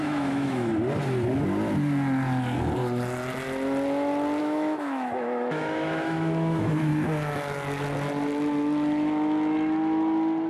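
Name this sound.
race car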